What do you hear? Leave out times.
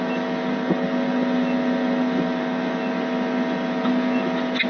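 Steady low electrical hum with four short, sharp mouse clicks.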